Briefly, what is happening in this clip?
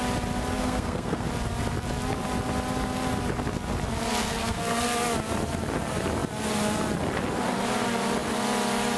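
A DJI quadcopter's electric motors and propellers whining, heard from its own onboard camera, several tones shifting in pitch as the motors change speed, with wind noise on the microphone.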